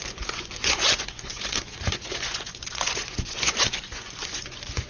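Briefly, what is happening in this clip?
Foil wrappers of 2018 Topps Stadium Club card packs crinkling and tearing as packs are handled and ripped open, an irregular run of crackling rustles.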